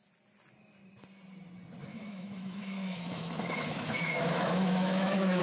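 Rally car approaching at speed, its engine running at a steady high note and growing louder over several seconds, loudest near the end.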